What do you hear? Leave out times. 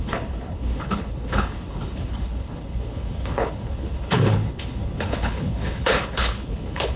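Irregular clicks and knocks, a few of them sharp and much louder, one or two with a dull thud, over a low steady rumble.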